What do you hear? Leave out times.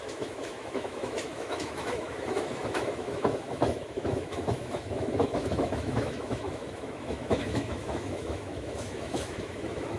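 Passenger express coach running at speed, its wheels clattering rhythmically over the rail joints, heard close from an open door.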